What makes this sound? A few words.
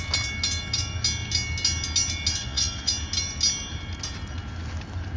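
crossing bell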